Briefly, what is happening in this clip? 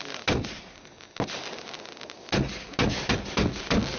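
Fireworks bursting overhead.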